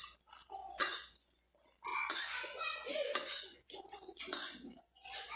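Metal spoon clinking and scraping against a glass bowl, with a sharp clink at the start and another about half a second in, followed by chewing and more spoon scrapes.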